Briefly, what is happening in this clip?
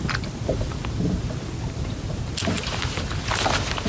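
Small fishing boat sitting on the water.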